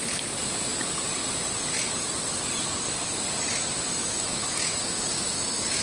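Steady high-pitched drone of insects in the forest, with short hissing pulses about every one to two seconds.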